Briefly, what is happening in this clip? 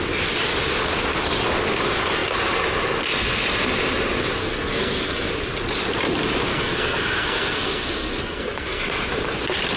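Ice hockey play on indoor rink ice: skate blades scraping and carving the ice.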